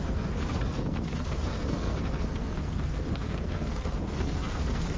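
Steady wind buffeting the microphone, mixed with the running noise of a fishing boat at sea.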